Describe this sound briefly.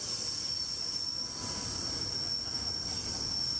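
Departing intermodal freight train: diesel locomotive engines pass with a heavy low drone.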